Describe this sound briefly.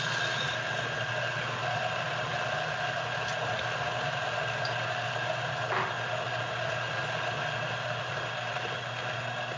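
Niche Zero conical-burr espresso grinder running, its motor humming steadily as it grinds a single dose of coffee beans.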